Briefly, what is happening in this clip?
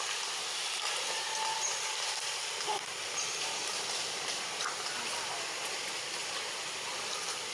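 Steady, high hiss of an insect chorus, with scattered small clicks and rustles.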